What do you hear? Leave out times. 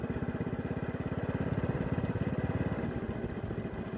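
Motorcycle engine running steadily along a road.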